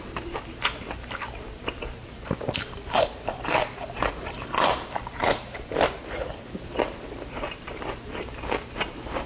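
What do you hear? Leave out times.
Close-up eating sounds: crispy fried pork and cucumber being bitten and chewed.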